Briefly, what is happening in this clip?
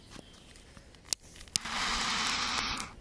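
Firecracker packaging being handled: a few light clicks and rustles.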